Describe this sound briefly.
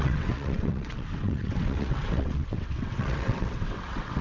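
Wind buffeting the microphone in a steady low rumble, over choppy sea washing around a small wooden outrigger fishing boat.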